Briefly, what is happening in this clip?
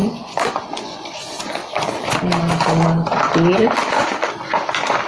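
Paper leaflets and packaging being handled: rustling and sharp little clicks. A voice talks quietly underneath.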